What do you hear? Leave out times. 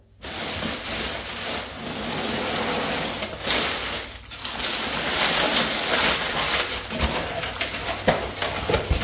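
Crinkling and rustling of a clear plastic bag and packing foam being handled, in long stretches broken by many short clicks and knocks.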